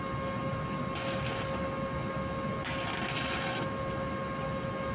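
Steady machine hum with a constant whine underneath. Over it, electrical wiring is handled by hand: a short rustling scrape about a second in, then a sharp click followed by a longer rustle near the three-second mark.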